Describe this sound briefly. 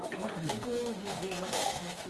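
A metal utensil scraping and stirring in an enamel basin, in many short repeated strokes.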